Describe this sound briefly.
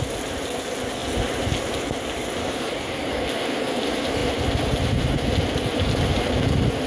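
Steady rain falling.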